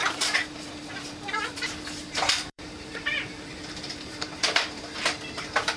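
Marker pen squeaking and scratching across wood in a series of short strokes, as lines are drawn along a steel rule, over a faint steady hum.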